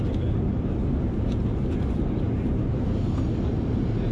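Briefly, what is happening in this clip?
Steady low rumble of airliner cabin noise inside a Boeing 787-9, the engine and airflow noise holding at an even level without change.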